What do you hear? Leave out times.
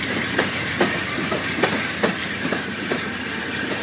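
Amtrak passenger train of double-deck Superliner cars rolling past, its wheels clacking in a quick steady rhythm over rail joints above a rushing roll noise.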